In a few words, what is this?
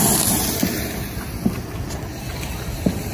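grill sizzling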